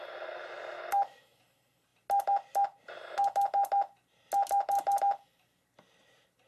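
Anytone D578UV mobile radio: a steady hiss from its speaker stops with a short beep about a second in. Then come short key beeps, all at one pitch, in three quick runs of three, five and six as its buttons are pressed.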